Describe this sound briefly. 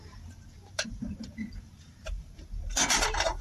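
A few light clicks and taps.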